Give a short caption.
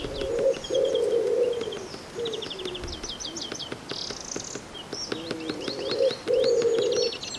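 Small birds chirping in quick, repeated trills.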